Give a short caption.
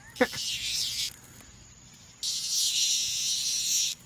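Cicada giving its harsh buzzing distress call in separate bursts.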